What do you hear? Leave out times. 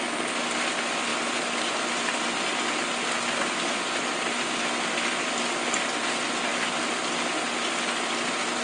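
Rain falling steadily, an even hiss with no breaks, over a faint steady hum.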